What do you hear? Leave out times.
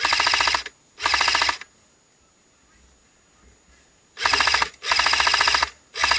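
Airsoft electric rifle firing loud full-auto bursts.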